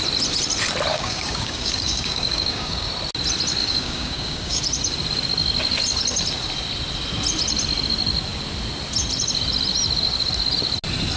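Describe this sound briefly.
Outdoor ambience.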